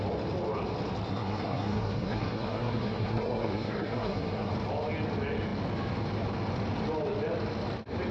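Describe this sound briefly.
Top Fuel dragster's supercharged nitromethane V8 running, a loud continuous noise broken by three short gaps at edits, with a voice heard beneath it in places.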